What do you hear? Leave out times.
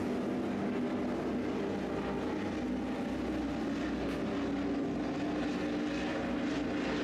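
Several high-performance offshore powerboats running flat out, their big engines a loud, steady drone.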